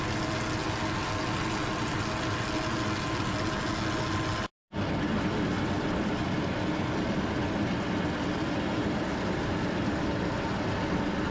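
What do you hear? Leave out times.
Tractor engine running steadily at a constant speed.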